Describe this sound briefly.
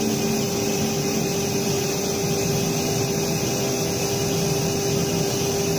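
CNC router spindle running with a steady, even whine while its bit cuts through a sheet, along with a constant cutting hiss.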